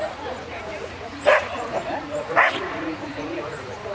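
A dog barking twice, about a second apart, sharp and loud over a low murmur of voices.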